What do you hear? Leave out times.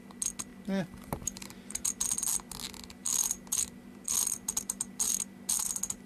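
CNC handwheel incremental rotary encoder clicking through its detents as it is turned by hand.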